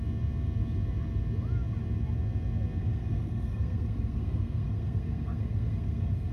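Cabin noise of a Boeing 737 in the climb after takeoff, heard from a window seat beside the engine: a steady, loud low rumble of engines and airflow with several faint steady whining tones above it.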